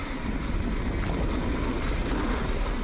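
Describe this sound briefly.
Mountain bike ridden down a dirt jump trail, heard from a GoPro on the rider: tyres rolling over dirt and wind rumbling on the microphone as a steady rushing noise, with brief dips now and then.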